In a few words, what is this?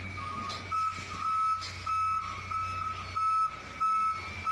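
reversing alarm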